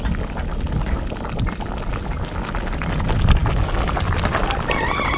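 A pot of grains and pulses bubbling at the boil: a steady seething noise full of small pops. Near the end a high held tone with overtones comes in.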